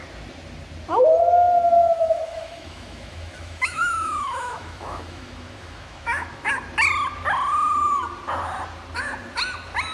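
A dog howling and whining: a long held call, then a falling cry, then a run of short rising-and-falling yelps near the end.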